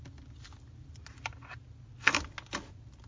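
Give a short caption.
White base slime in a plastic bowl being stretched and squeezed by hand.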